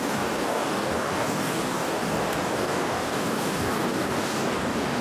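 Steady rush of a small mountain trout stream's running water.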